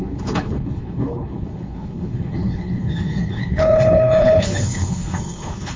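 Interior running sound of Nagasaki Electric Tramway Series 202 tram car No. 210, a 1950 Nippon Sharyo car with Mitsubishi resistor control: a steady low rumble of wheels and running gear on the rails, with occasional clicks and knocks. About halfway through, a horn sounds once, a single loud tone lasting just under a second, followed by a short hiss.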